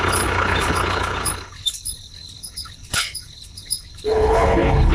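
A small electric motor of a homemade model running with a steady buzzing whine, cutting off about one and a half seconds in. A single click follows, and near the end a louder humming sound with several steady tones starts up.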